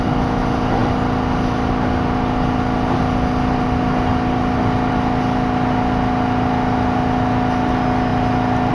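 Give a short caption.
Inside a moving electric train's passenger car: a steady running rumble with a constant-pitched motor hum, the train cruising at an even speed.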